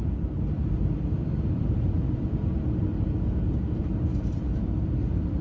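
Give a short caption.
Steady low rumble of an Airbus A321-231 cabin in flight on its approach, the airflow and IAE V2500 turbofan noise heard from inside.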